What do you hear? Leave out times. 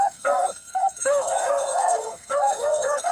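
Pack of beagles baying, several hounds giving voice over one another in long arching bawls almost without a break. This is the cry of rabbit hounds running a scent trail.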